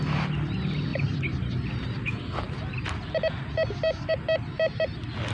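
Metal detector giving a run of about seven short, same-pitched beeps, roughly four a second, as its search coil passes over the dug soil: the target tone for a buried metal object.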